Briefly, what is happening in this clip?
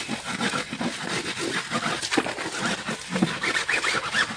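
Wet car tyre being scrubbed with a scrub mitt or brush.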